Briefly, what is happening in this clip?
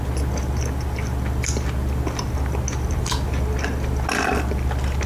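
Milk sucked through a straw from a paper milk carton, with scattered short sucking and swallowing sounds.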